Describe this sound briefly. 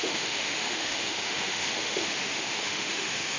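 Steady rushing of flowing water.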